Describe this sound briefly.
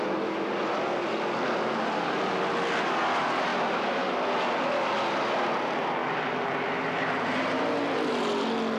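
A field of stock cars racing: several engines at full throttle at once, their pitch sliding up and down as cars come toward and pass the stands, with no break.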